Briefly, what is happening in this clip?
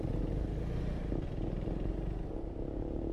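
KTM 390 Adventure's single-cylinder engine running under way, its pitch rising and falling several times as it accelerates and eases off, over a constant low rumble.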